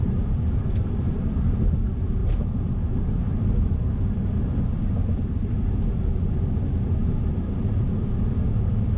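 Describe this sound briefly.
Steady low rumble of a car's road and engine noise heard from inside the cabin while driving at highway speed.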